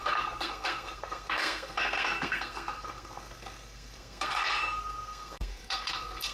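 Steel hardware clinking and knocking against the perforated steel uprights of a Rogue rack during hand assembly: several sharp metallic clanks, a few leaving a short ring.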